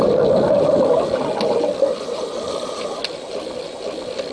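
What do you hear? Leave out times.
Underwater sound of a scuba diver breathing.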